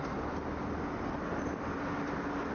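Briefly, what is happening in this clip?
Eight-car Irish Rail 29000 class diesel multiple unit passing close by over a level crossing: its underfloor diesel engines humming steadily under the rumble of the wheels on the rails.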